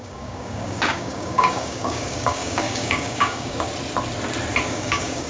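Shiitake mushroom and ginger slices sizzling in hot oil in a stainless steel wok, stirred with a wooden spatula that taps and scrapes against the pan about twice a second. The sizzle swells over the first second.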